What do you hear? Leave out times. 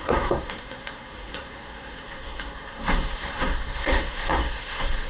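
Rice, egg and Chinese sausage frying in a nonstick pan, a soft sizzle under repeated scrapes and knocks of a metal ladle and spatula stirring and turning the rice against the pan.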